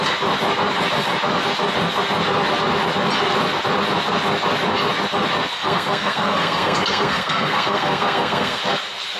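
Oxy-acetylene torch flame burning with a steady rushing hiss as it heats a polished steel hammer to hot-blue it, with a few light metallic clicks from a wrench on the bolt in the hammer's head; the flame noise eases slightly near the end.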